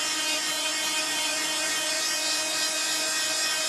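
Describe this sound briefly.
Wolf Combo Tool Plus oscillating multi-tool (260-watt motor) sanding a wooden door frame with its delta sanding pad, while a vacuum cleaner draws the dust off through the tool's extraction hose. The two motors give a steady whine over a rushing hiss.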